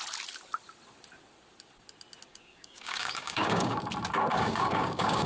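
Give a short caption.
Water splashing and sloshing: a few short splashes.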